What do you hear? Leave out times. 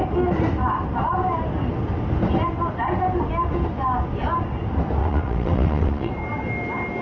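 Interior of an Osaka Metro Chuo Line train car while it runs: a steady rumble of motors and wheels on the rails, with people's voices over it.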